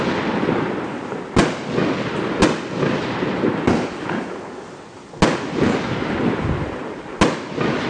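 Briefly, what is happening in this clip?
Ardi Mad Fire Box 100-shot, 30 mm fireworks cake firing.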